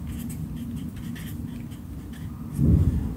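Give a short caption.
Pen writing on paper: faint, short scratching strokes as a formula is written out by hand, over a low steady hum.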